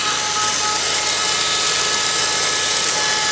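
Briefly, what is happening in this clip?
Shinexpro wired 12-volt car vacuum cleaner running steadily while sucking up dirt through its nozzle: rushing air with a steady motor whine of several high tones.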